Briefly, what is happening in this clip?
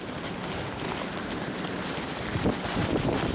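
Wind rushing over the microphone of a camera carried by a moving skier.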